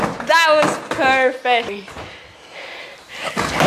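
Skateboard dropping in on a wooden mini ramp: a sharp knock at the start, then, just before the end, a sudden loud thud as the wheels come down on the ramp, followed by the wheels rolling over the wood.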